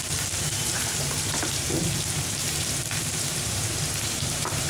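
Chopped onions, ginger and garlic sizzling in hot oil with a mustard-seed and dal tempering in a nonstick frying pan: a steady hiss with a few faint ticks.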